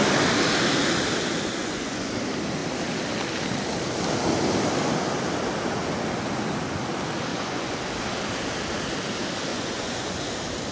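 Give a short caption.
Sea surf: small waves breaking and washing up over a sandy beach.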